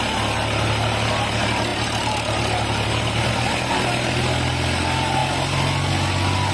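Tractor diesel engines running steadily under load, a continuous low drone whose engine note shifts slightly about three and a half seconds in.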